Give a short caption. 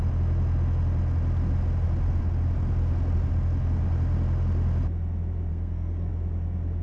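Widebeam boat's engine running steadily under way, with the propeller wash churning behind the stern.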